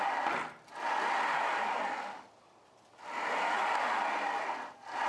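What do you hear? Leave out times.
Linear ball-bearing blocks rolling along steel guide rods as a wooden CNC gantry is pushed back and forth by hand.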